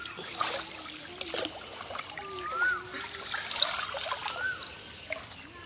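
A small hand net is swept through shallow muddy pond water, with irregular splashes and the trickle of water running off it. A repeated rising-then-falling call sounds every couple of seconds behind it.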